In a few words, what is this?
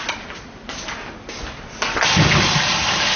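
water tap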